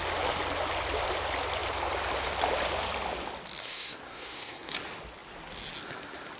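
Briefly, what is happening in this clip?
A small, shallow mountain stream running over rocks.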